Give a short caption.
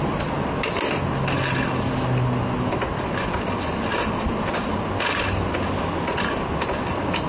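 Screwdriver turning a screw out of a photocopier's sheet-metal bracket: irregular small metal clicks and ticks.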